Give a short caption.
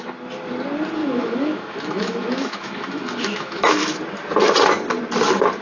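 Metal parts and bolts clinking and clanking as they are handled on a workbench, with short runs of a cordless drill/driver driving bolts into a sprocket hub.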